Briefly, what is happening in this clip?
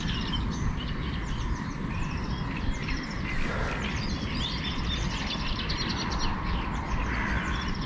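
Birds chirping and calling, with many short repeated chirps, over a steady low background rumble.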